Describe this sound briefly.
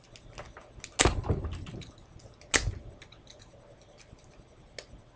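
Lock pick zipped out across the pin stack of a brass-bodied LAI padlock under tension, three sharp metallic zips.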